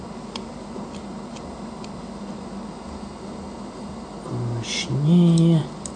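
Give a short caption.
A small hard fragment of fused nutmeg-and-glass stone scraping and clicking against a thin glass slide in a scratch-hardness test, a scatter of short sharp ticks and scrapes; it barely scratches the glass.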